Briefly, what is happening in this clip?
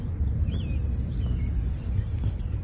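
Songbirds singing.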